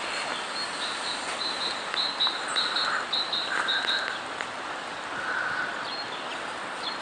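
Woodland birds calling: a small bird repeats short, high chirps, with a few fainter crow caws now and then and some light clicks.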